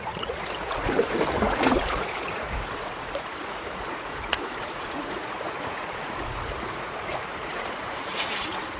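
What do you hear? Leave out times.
Steady rush of river water around an inflatable raft.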